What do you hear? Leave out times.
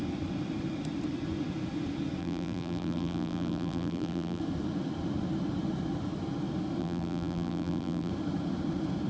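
Cabin noise of a Boeing 767-300ER in its climb, heard from a window seat beside the engine: a steady, deep rumble from its Pratt & Whitney PW4060 turbofans and the airflow, with a faint steady whine above it.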